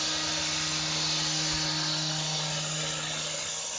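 Construction machinery on a rail work site running steadily and loudly, a power-tool-like steady hum under a dense hiss that holds even throughout.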